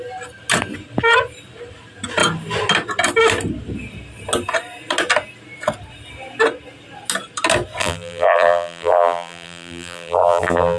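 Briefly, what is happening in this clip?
Metal wrench clinking against a hex nut and the steel strap of a pipe clamp as the nut is turned on a threaded hanger rod.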